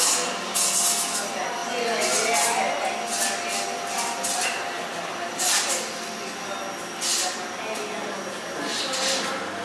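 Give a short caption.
Coffee shop background: people talking, cups and dishes clinking, and short bursts of hiss.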